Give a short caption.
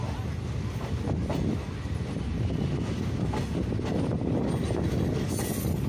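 Passenger train running on the track: a steady low rumble, with irregular sharp clicks of the wheels going over rail joints.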